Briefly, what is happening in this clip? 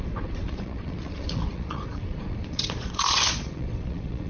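Crisp papad being bitten and crunched close to the microphone, with lighter chewing and mouth sounds between.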